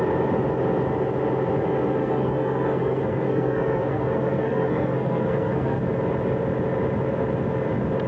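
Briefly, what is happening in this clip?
M/S Nordland's engine running steadily, a drone made of several steady tones over a rumble.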